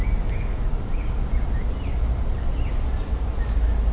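Outdoor ambience: a steady low rumble with faint, scattered small bird chirps.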